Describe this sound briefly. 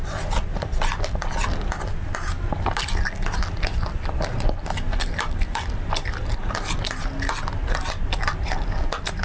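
Close-up chewing of a mouthful of black sesame seeds soaked in passion fruit juice: a dense, fast run of small crackling clicks as the seeds crunch between the teeth, mixed with wet mouth sounds, over a steady low hum.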